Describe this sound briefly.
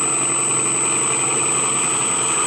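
A model Spitfire's onboard sound system playing back a recorded Rolls-Royce Merlin V12 engine idling.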